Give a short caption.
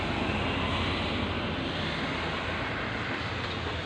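Road traffic noise at a roundabout.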